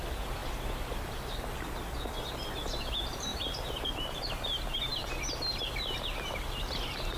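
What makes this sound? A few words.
birds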